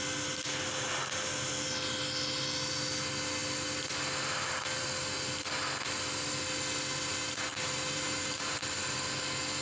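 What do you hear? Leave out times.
TIG welding arc on stainless steel from a Vevor TIG 210A inverter welder: a steady buzzing hiss over the machine's hum, with small sharp ticks now and then.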